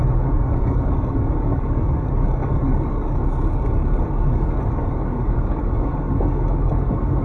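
Car engine and tyre noise heard from inside the cabin while driving along an unpaved forest track: a steady, even low rumble with no distinct knocks or changes.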